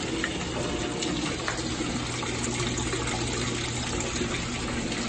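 Water spraying from the inlet into the drum of a top-loading washing machine as it fills, a steady rush of water.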